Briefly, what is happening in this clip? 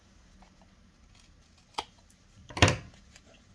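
Scissors snipping through white cardstock to trim a glue tab at an angle: a few separate short snips.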